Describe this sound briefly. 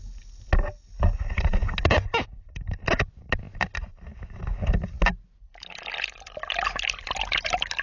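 Water gurgling and sloshing around a camera dipped just under the surface, in uneven bursts with splashy clicks and low rumbles as the camera breaks in and out of the water.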